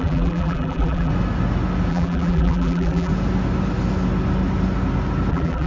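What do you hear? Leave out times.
Semi-truck diesel engine running, heard from inside the cab as the rig rolls along.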